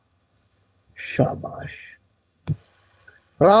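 A pause in a recited drill: a softer voice speaks briefly about a second in, a single short click sounds a little before three seconds, and loud recitation resumes near the end.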